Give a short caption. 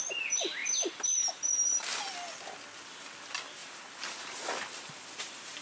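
Branches and dry undergrowth crackling and twigs snapping in irregular sharp cracks as someone pushes and climbs through dense brush.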